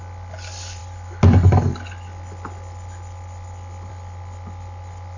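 A brief hiss about half a second in, then a single dull thump about half a second later, over a steady low electrical hum.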